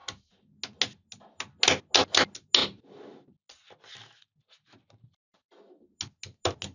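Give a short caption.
Small magnetic balls clicking and snapping together in quick runs of sharp clicks as they are pieced into a structure.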